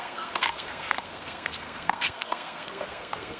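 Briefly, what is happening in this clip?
A rubber handball smacked by open hands and off a concrete wall and court during a fast one-wall rally: repeated sharp slaps and knocks at uneven intervals, with players' voices and shouts alongside.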